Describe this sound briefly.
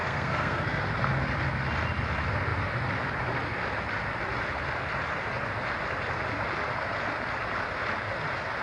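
Water jets of a tiled garden fountain splashing steadily into the basin.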